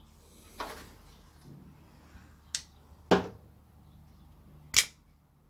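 Handling noise from a steel handbrake cable being fed through a painted metal cable guide bracket: a few sharp clicks and knocks, the loudest about three seconds in and another about four and a half seconds in, with a short scraping rustle about half a second in.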